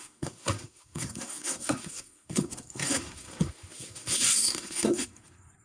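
Cardboard box and foam packaging being handled: a string of knocks and thumps, with a rustling scrape about four and a half seconds in.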